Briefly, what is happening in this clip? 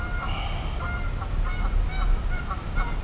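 Several geese honking, many short calls overlapping in flurries.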